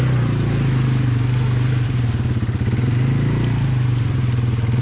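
ATV (quad bike) engine running steadily at low revs, its note holding nearly level.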